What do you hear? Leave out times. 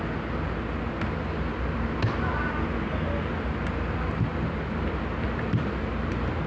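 A few faint, sparse clicks of a steel pick working the pins of a brass pin-tumbler challenge lock held under tension in a deep false set.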